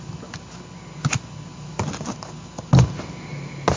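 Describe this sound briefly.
Trading cards being handled on a table: a few light clicks and short scratchy rustles as cards slide against each other.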